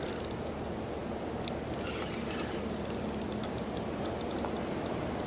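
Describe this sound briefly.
Steady wind buffeting the microphone, with faint ticking and a low whir from a spinning reel while a hooked alligator pulls on the line.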